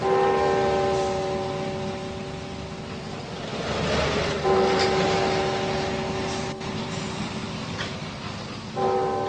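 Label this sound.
clock bell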